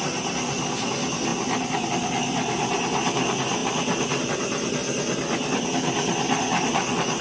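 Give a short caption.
Handheld gas torch burning with a steady hiss as its flame is passed over wet acrylic pour paint to pop air bubbles.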